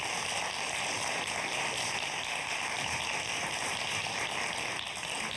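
Studio audience applauding, a steady dense patter of many hands clapping that eases off slightly near the end.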